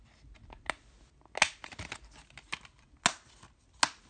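A plastic Blu-ray case and its disc being handled: a string of sharp plastic clicks and snaps as the disc is pressed on its centre hub and the case is closed. The loudest snap comes about one and a half seconds in, with two more near the end.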